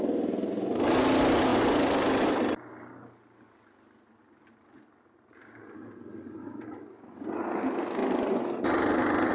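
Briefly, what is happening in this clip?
The small engine of a homemade amphibious Jeep running under load as it drives over rough bush ground, with a few brief loud surges of noise.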